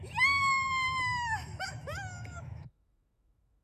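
A dog gives one long high-pitched whine, rising at the start and falling away at the end, then three short falling yelps, over a low steady rumble. The sound cuts off abruptly about two and a half seconds in.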